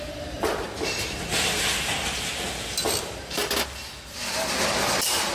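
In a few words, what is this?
metal strip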